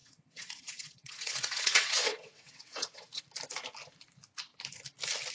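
A trading-card pack's wrapper crinkling and tearing as it is handled and opened by hand, in irregular rustling bursts that are loudest about two seconds in and again near the end.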